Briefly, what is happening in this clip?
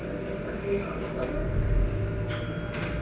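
Room background of faint, indistinct voices with a few scattered clicks.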